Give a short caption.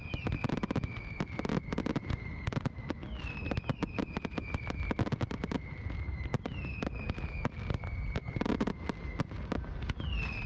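Fireworks display: a dense run of bangs and crackling from bursting aerial shells.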